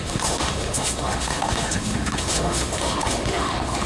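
One-wall handball rally: a small rubber ball smacking sharply off bare hands, the wall and the court a few times at irregular intervals, the loudest about one and a half seconds in, with players' footsteps scuffing on the court.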